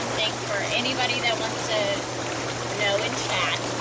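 Inflatable hot tub's bubble jets running: water churning and frothing steadily over a constant low motor hum.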